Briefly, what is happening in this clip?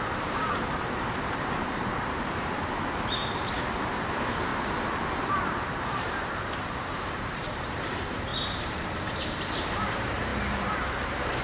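Outdoor ambience of steady background noise, with a scattering of short, high bird calls.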